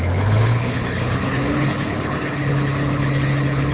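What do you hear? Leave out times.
John Deere tractor's diesel engine runs steadily.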